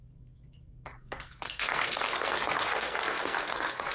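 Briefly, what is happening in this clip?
Applause from a small audience.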